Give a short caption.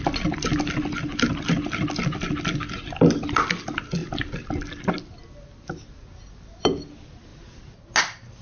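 A silicone-coated balloon whisk beating a wet batter of flour, water and oil in a glass bowl: rapid, dense wet clicking of the wires against the glass.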